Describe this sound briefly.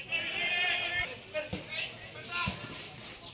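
Football match heard from the touchline.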